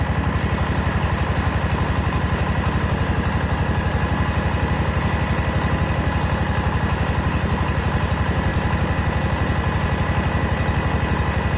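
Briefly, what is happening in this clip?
Mobile rice huller running steadily under load, milling grain. Its engine keeps an even, rapid beat under a steady high whine from the milling machinery.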